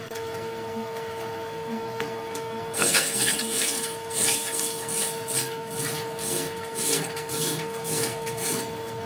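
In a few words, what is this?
chain hoist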